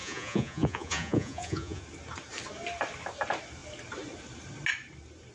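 Metal spoon tossing a vinegar-dressed salad of shredded cabbage, cucumber and bitter gourd in a glass baking dish: rustling of the vegetables with scattered clicks and knocks of the spoon against the glass, the sharpest about four and a half seconds in.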